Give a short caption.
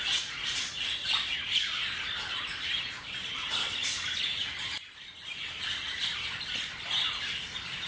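A flock of English budgerigars chattering and squawking, a dense unbroken mix of short chirps and warbling calls.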